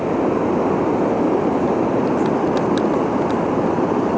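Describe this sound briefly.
Steady rushing of river water pouring over a low dam, an even noise that holds at one level throughout.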